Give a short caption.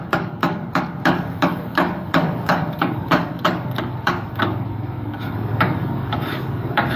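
Metal scraper and knife chopping shawarma meat on a steel flat-top griddle.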